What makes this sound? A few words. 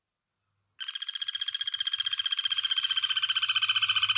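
frog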